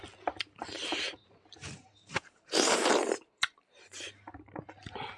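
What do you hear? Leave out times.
Close-miked eating by hand: wet chewing and mouth-smacking in short irregular bursts.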